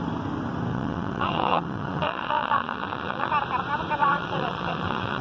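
Baofeng 888S handheld two-way radio hissing with static, a short burst about a second in, then a steady rush of static with a garbled voice breaking up in it: a weak signal at the limit of its range.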